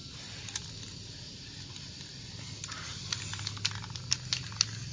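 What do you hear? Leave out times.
Aerosol spray can hissing in repeated bursts as it is sprayed onto a motorbike.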